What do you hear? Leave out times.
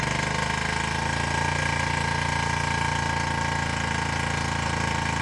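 A few light clicks.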